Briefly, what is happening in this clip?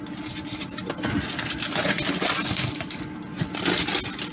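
Clear plastic shrink-wrap being pulled and peeled off a cardboard graphics-card box, crinkling and tearing in irregular bursts.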